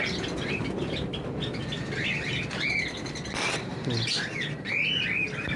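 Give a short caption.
A flock of small aviary birds chirping, with repeated short rising-and-falling calls and a couple of sharp knocks.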